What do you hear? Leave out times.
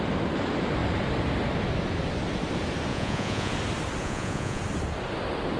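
Whitewater rapids rushing over rocks: a loud, steady noise of moving water that shifts abruptly in tone several times.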